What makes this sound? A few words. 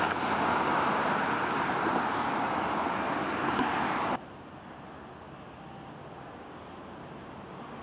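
traffic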